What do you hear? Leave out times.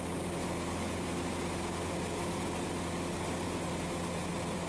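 Cessna 150's four-cylinder Continental O-200 engine and propeller running steadily in flight, heard from inside the cabin as a loud, even drone.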